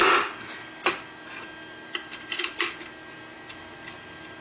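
A sharp knock as the lawnmower engine's back cover is tapped down onto its locating dowels, then a lighter knock and a quick run of small metallic clicks and taps as the cover is seated by hand.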